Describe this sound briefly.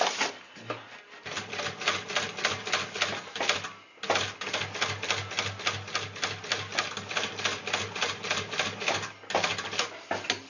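Industrial flatbed sewing machine stitching canvas bag panels.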